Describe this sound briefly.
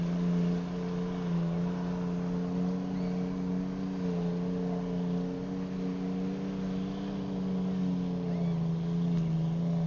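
Jeep Cherokee XJ engine held at high, steady revs under load in deep mud.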